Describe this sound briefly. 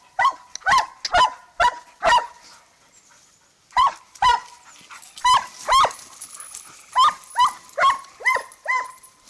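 Treeing Walker coonhound barking at a live raccoon she has bayed.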